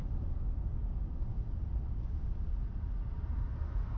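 Steady low rumble of a car's engine and tyres heard from inside the cabin while driving.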